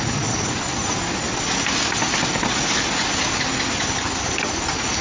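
Rustling of grass and brush as a man works with his hands close to the ground, with a few short sharp snaps or clicks around the middle of the clip and one more near the end, over a steady faint high hiss.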